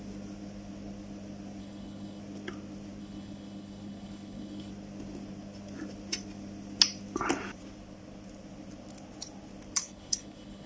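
Small repair-bench handling noises over a steady low electrical hum: a short scrape a little past halfway and a handful of small sharp clicks in the second half, as copper desoldering wick and a soldering iron work the joints of a micro USB charging port on the phone's board.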